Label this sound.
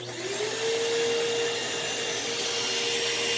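vacuum cleaner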